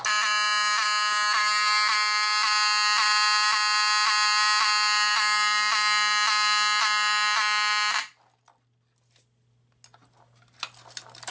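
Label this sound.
fire alarm horn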